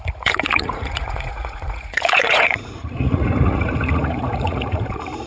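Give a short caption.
Underwater recording of a scuba diver breathing through a regulator.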